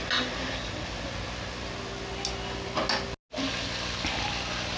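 Chicken pieces frying quietly in an aluminium pot, a faint steady sizzle with a few light ticks of a steel spoon against the pot. The sound cuts out for an instant about three and a half seconds in.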